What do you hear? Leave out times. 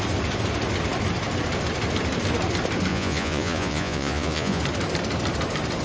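A high-speed A220 twisted-handle paper bag making machine running steadily: a continuous mechanical din over a low hum, with fine rapid ticking.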